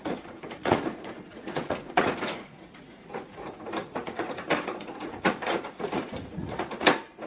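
Irregular plastic clicks and knocks as a black ink cartridge is pushed into, and then upward into, the cartridge holder of a Canon Pixma TS3150 printer. The loudest knock comes near the end.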